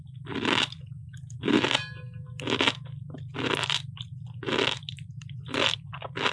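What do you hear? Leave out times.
Baby macaques biting and chewing crisp slices of raw green-skinned vegetable.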